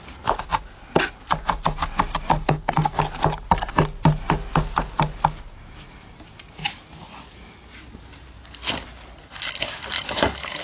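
Kitchen knife chopping parsley on a wooden cutting board, quick even strokes about four to five a second, stopping about five seconds in. A few single knocks follow, then near the end chopped herbs and garlic rustle as they are mixed by hand in a stainless steel bowl.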